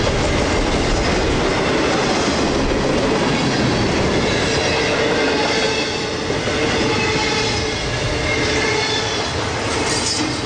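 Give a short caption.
Freight train's intermodal cars rolling past close by: a steady rumble of steel wheels on rail.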